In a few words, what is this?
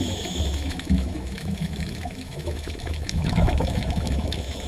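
water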